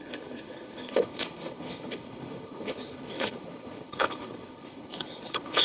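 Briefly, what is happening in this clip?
A cardboard plant-shipping roll being opened by hand: about eight scattered sharp clicks, taps and brief rustles.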